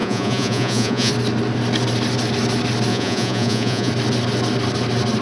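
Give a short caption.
Green scouring-pad side of a kitchen sponge scrubbed rapidly back and forth over a brass door handle and backplate, scouring off tarnish: a fast, scratchy rubbing that goes on without a break, over a steady low hum.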